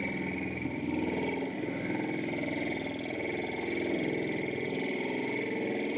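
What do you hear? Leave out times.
Cordless Milwaukee Fuel drill spinning a glass hole saw bit that grinds steadily through the bottom of a glass wine bottle, with tap water running over the cut.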